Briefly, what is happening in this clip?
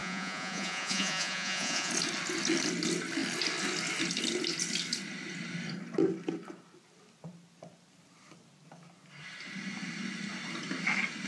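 Bathroom tap running into a sink, with a few sharp knocks and clicks against the basin.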